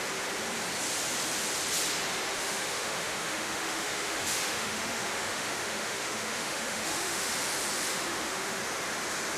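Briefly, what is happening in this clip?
Voronezh AKKB 8046.01 4000-tonne hot forging press running.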